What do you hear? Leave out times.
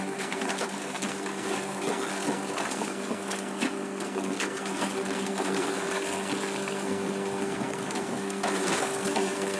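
Feed hammer mill running with a steady hum while it grinds hard, dry lumps of stale bread into pig feed, with a continuous irregular crackle and crunch of the pieces being broken up.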